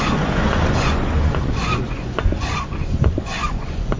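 Mountain e-bike being wheeled along pavement by someone walking beside it: a soft regular stepping pulse about twice a second, sharp light clicks from the bike, and rubbing handling noise.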